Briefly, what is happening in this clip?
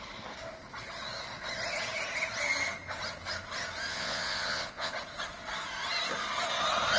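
RC car's XC E5690 sensored brushless motor whining at high speed.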